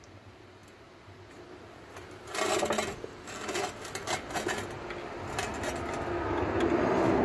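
Metal clinks and knocks of hex-head bolts being handled and set into the column support holes of a drill press's metal base, loudest about two and a half seconds in, with smaller taps after. A rising noise builds near the end.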